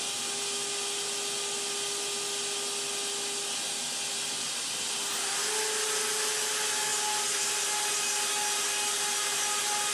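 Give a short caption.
Vacuum cleaner and the CNC router's spindle running while it drills holes in a sacrificial board.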